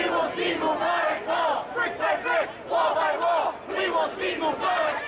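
Crowd of protesters chanting a slogan together in unison, many voices shouting in a steady repeated rhythm.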